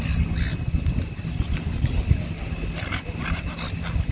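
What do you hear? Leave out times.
Gulls giving a few short, harsh squawks over a steady low rumble.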